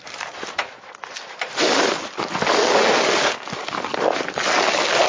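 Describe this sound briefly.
RV awning fabric being pulled along the slot of its aluminium roller tube in repeated tugs.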